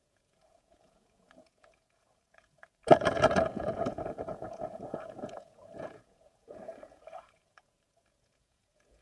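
Underwater, a rubber-powered spear (pana) is shot at the rocky bottom: a sudden loud strike about three seconds in, fading over about two seconds, then two shorter noisy bursts.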